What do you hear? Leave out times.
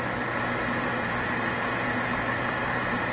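Victor 24120G gap-bed engine lathe running steadily with its power cross feed engaged: an even hum with a few faint, steady higher whining tones from the drive.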